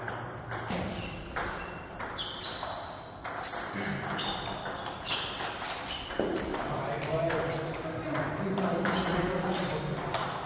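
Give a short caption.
Table tennis rallies: the plastic ball clicking sharply off rubber rackets and the table top, in quick exchanges broken by short pauses between points.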